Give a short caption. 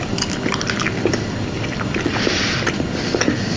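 A person chewing food noisily: repeated crunching bursts with small clicks.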